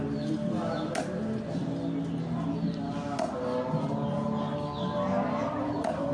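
Meat cleaver chopping raw chicken on a wooden chopping block, four sharp strikes a second or more apart. A rooster crows near the end.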